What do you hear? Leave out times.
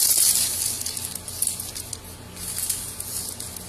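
Silver metallic foil gift wrap crinkling and rustling as it is cut with scissors and handled.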